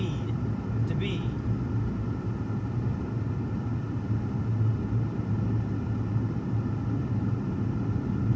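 Steady low road and engine noise heard inside the cabin of a moving car.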